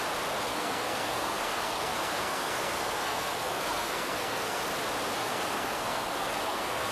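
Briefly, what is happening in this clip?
Steady, loud rush of wind buffeting the microphone of a camera on a moving scooter, drowning out any engine sound.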